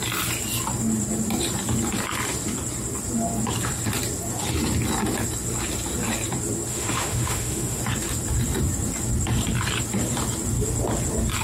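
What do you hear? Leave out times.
Metal spoon stirring a thick creamy liquid in a plastic tub: faint, irregular scrapes and light taps of the spoon against the plastic.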